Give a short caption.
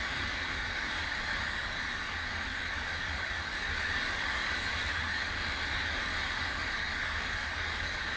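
Motorcycle riding at a steady cruising speed: engine, tyre and wind noise blend into one continuous rush, picked up by a camera mounted on the handlebars.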